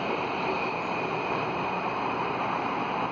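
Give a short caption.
Alstom AS 02 steel-wheeled metro train running on the rails: a steady rushing rail noise.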